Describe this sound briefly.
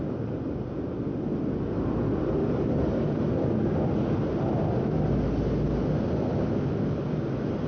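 Outdoor ambience of road traffic and wind on the microphone.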